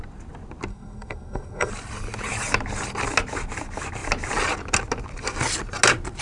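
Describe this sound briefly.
Paper and thin cardboard handled and slid into place on a sliding paper trimmer.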